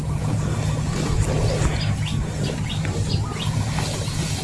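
Water buffalo cropping and chewing dry cut grass, a faint series of short, crisp tearing and crunching sounds over a steady low rumble.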